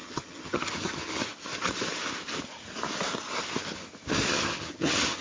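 Fleece cover rustling as it is pulled and smoothed over a Helinox Chair Zero, with light irregular clicks of the chair being handled; the handling is loudest around four to five seconds in, with one sharp click.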